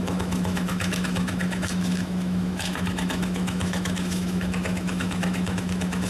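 Felting needle stabbing repeatedly through wool into a foam pad: rapid soft clicks, several a second, pausing briefly about two seconds in. A steady low hum runs underneath.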